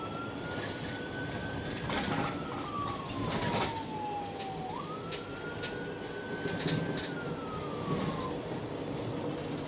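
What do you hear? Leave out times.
Ambulance siren wailing, heard from inside the patient compartment.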